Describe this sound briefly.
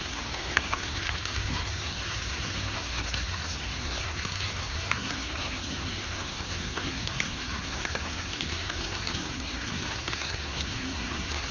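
Steady rain falling, an even hiss with many small drops ticking through it.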